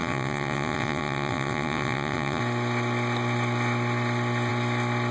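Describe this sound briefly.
Reef aquarium pump running, a steady electric hum with a low hiss above it.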